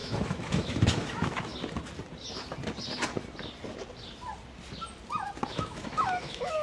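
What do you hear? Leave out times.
A litter of puppies squeaking and whining over the scuffling and rustling of their play.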